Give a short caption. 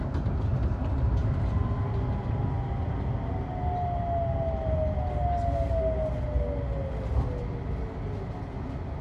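Rubber-tyred Mitsubishi Crystal Mover LRT train running along its concrete guideway, heard from inside the front car: a steady rumble.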